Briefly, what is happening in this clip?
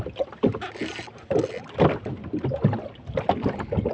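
Irregular knocks, creaks and water splashes from a small boat, with the handling noise of a heavy rod and reel, as an angler fights a hooked big tuna.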